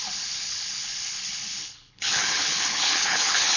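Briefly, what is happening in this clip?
CNC plasma cutter torch hissing as it cuts metal sheet.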